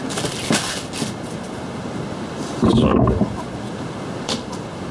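Light clicks and rustles of cards being handled on a table, with one louder, brief noise about three seconds in and a sharp click near the end.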